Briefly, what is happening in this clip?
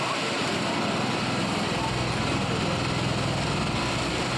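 An engine idling steadily.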